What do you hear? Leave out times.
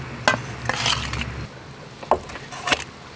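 Metal tongs and a ladle clinking and scraping against a metal stew pot as whole braised ducks are lifted out of the steaming liquid.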